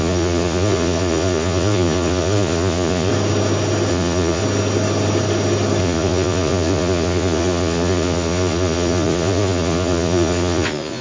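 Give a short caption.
Band saw running steadily after a blade change, with a strong motor hum and a high steady whine.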